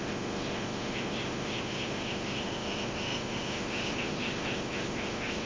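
Mockingbird (cenzontle) singing a fast, continuous string of varied short chirps and warbled notes, over a steady hiss.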